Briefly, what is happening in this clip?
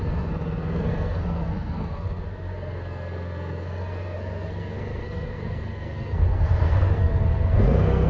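Adventure motorcycle engine running under load while riding in soft sand, its pitch rising and falling with the throttle.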